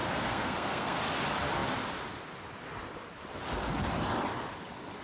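Small surf waves breaking and washing up a sandy beach, the wash swelling twice: through the first two seconds and again about four seconds in.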